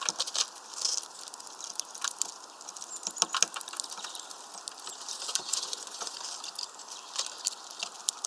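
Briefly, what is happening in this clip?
Small finches pecking and cracking sunflower seeds in a feeder tray.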